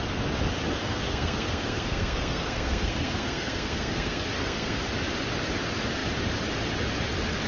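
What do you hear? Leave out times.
Misol-Ha waterfall: falling water rushing in a steady, loud wash of noise.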